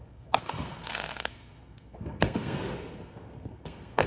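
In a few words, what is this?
fireworks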